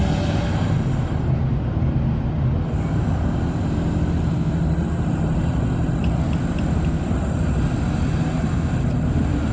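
Boat engine running steadily, heard from on board: a continuous low rumble with a faint, steady high whine over it.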